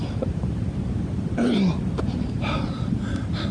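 A man breathing hard and gasping after sprints and burpees, in separate heavy breaths, with a loud voiced exhale that falls in pitch about one and a half seconds in.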